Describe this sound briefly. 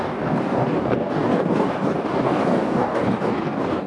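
Wind buffeting the microphone.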